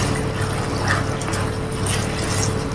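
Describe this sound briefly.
Thin, watery masala sauce with paneer and vegetables bubbling in a non-stick kadai as a wooden spatula stirs it.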